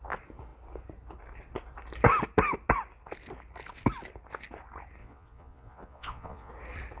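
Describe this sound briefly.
A person biting into and chewing a fried chicken wing, with many small crunching and wet mouth sounds.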